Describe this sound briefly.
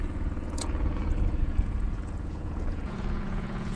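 Spinning reel cranked on a steady retrieve, its gear whir over low wind rumble on the mic.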